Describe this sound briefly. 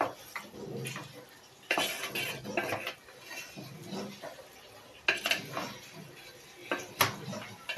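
A slotted spatula stirring a thick potato and tomato curry in a metal pot, scraping and knocking against the pot's sides. Irregular strokes, with a few sharp clinks among softer wet stirring.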